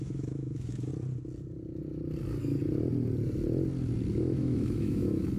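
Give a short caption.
Kawasaki KLX110 pit bike's single-cylinder four-stroke engine running under the rider.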